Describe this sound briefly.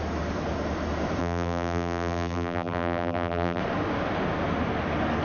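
ScotRail High Speed Train with Class 43 diesel power cars running past: a steady low engine drone under wheel and rail noise.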